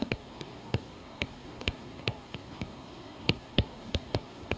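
Stylus clicking and tapping on an iPad's glass screen while handwriting a word: a string of short, sharp, irregularly spaced clicks.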